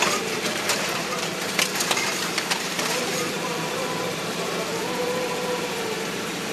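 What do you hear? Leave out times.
Homemade off-road vehicle's engine running steadily while it pushes through frozen brush.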